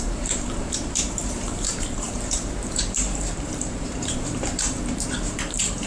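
Close-miked wet chewing and lip-smacking of people eating saucy buffalo chicken wings: a run of small, irregular smacks and clicks.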